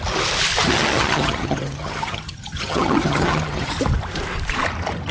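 Water splashing and sloshing at the surface around a kayak and paddleboard, with a louder rush of splash about half a second in.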